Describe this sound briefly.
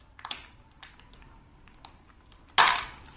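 Scattered light clicks and taps of small plastic car-shaped cases being handled, with a few louder knocks.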